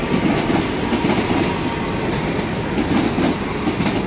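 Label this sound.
electric train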